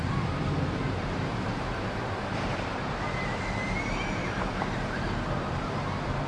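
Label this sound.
city traffic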